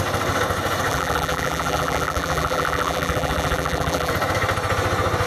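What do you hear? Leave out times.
Kronos Quick two-wheel hand tractor's single-cylinder diesel engine running steadily under load, with a rapid even pulse, as it drives the rotary tiller through dry soil.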